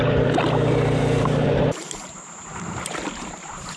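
A small splash of water as a smallmouth bass is released by hand into shallow creek water, over a steady rushing noise on the microphone. The rushing stops abruptly about two seconds in, leaving a much quieter outdoor background with a steady high-pitched tone and a few light ticks.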